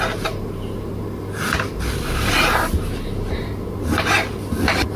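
Soft rubbing and scraping with a few light knocks, from eggplant being handled during kitchen preparation.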